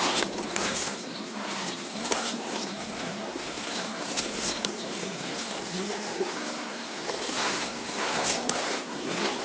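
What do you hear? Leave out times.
Thin plastic grafting strip rustling and crinkling in short, irregular crackles as it is stretched and wound around a branch graft.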